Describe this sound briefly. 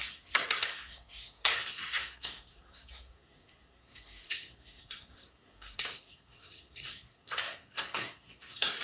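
Plastic recoil starter pulley and coiled steel spring from a Subaru lawnmower engine handled by hand: scattered light clicks, taps and scrapes as the spring is wound into the pulley.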